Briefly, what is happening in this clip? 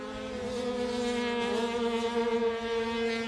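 Several 85cc two-stroke speedway motorcycles racing on a dirt oval, their engines rising and falling in pitch as the riders shut off and open up through the corners.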